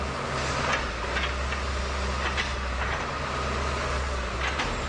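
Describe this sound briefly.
Doosan DX140W wheeled excavator's diesel engine running steadily close by while it works, with scattered metallic clanks and knocks from the machine handling rubble and soil.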